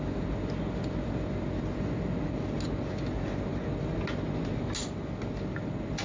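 A few sharp metallic clicks of a screwdriver and hex key against the needle clamp of a bag closer sewing machine as the new needle is tightened in, the loudest about five seconds in, over a steady low hum.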